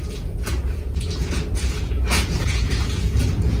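Plastic mailer package being cut open with a knife and the clothing pulled out: irregular small crackles and rustles of plastic, over a low steady hum.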